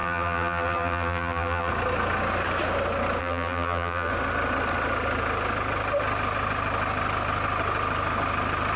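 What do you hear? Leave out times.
JCB 3DX backhoe loader's diesel engine running as the machine drives up, getting steadily louder as it approaches.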